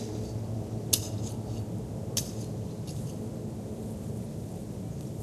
20220215.digging.under.01
Someone digs, with overheading helicopter noise. Matched Stereo Pair (Clippy XLR, by FEL Communications Ltd) into Sound Devices Mixpre-3
aircraft, army, digging, engine, field-recording, helicopter, military, trench, war